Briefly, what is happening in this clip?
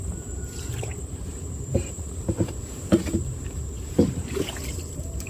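Small wooden rowboat being paddled: water sloshing and trickling with the paddle strokes.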